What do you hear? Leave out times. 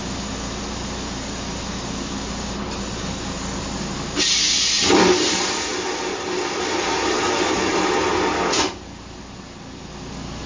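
Stainless-steel toilet of a Metro-North Comet II rail car flushing.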